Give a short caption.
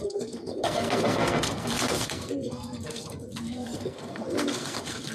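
Domestic pigeons cooing in a loft.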